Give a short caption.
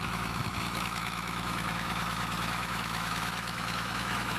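Fordson Super Major's four-cylinder diesel engine running steadily under load while pulling a mounted plough through stubble.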